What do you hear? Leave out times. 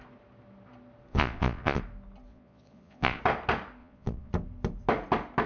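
Repeated knocking.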